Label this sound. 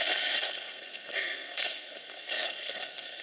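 RC crawler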